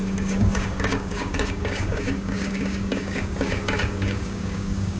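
Light, irregular metallic clicks and scrapes as small bicycle parts are fitted by hand onto a rear hub axle, over a steady low hum.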